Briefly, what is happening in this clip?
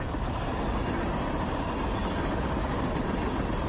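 Empty freight train of trash-container flatcars rolling past at speed: a steady loud rumble and clickety-clack of wheels over the rail joints, with a thin steady whine.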